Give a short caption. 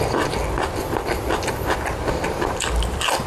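A person eating close to the microphone: chewing and biting, with irregular crisp crunches and clicks.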